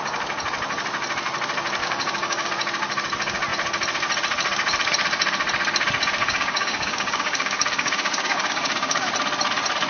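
Small miniature-railway steam locomotive working along the track, its exhaust beating in a fast, even rhythm. The beats grow gradually louder as it approaches.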